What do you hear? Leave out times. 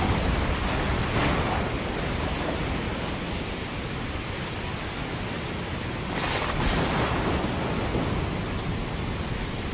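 Thunderstorm over the sea: a steady wash of heavy rain and surf, broken several times by sharp cracks of thunder.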